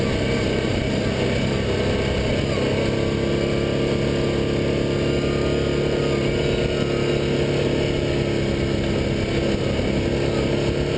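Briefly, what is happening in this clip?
The single-cylinder four-stroke engine of a 2014 Yamaha Grizzly 700 SE ATV running steadily under way, heard from on board. Its note shifts slightly a few times as the speed changes.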